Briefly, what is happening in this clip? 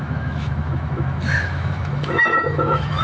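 Metal clinks and knocks of hand tools and the axle flange being handled at a semi truck's wheel hub, over a steady low vehicle engine hum.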